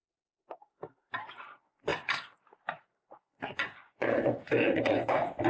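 Ground beef frying in olive oil in a pan, stirred with a spatula: short scrapes and sizzles in irregular bursts, getting denser and louder over the last couple of seconds.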